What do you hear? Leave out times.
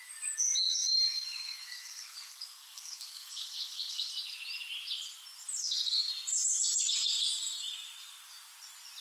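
Birds singing: a varied mix of chirps, trills and whistled phrases.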